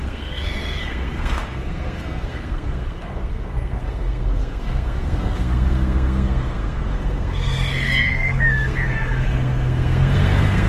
Berlin: Vermessungspunkt Friedelstraße / Maybachufer - Klangvermessung Kreuzkölln ::: 04.06.2013 ::: 18:14